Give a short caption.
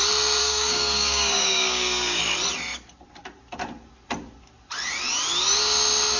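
Milwaukee cordless press tool crimping 1-inch press copper fittings.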